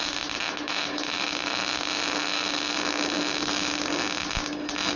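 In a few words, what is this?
welding arc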